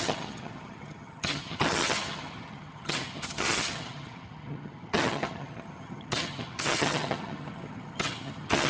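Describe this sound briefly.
Black Cat Victory Celebration 37-shot fireworks cake firing.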